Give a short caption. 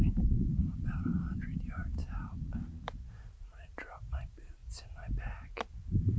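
A man whispering close to the microphone over a loud, uneven low rumble from wind on the microphone.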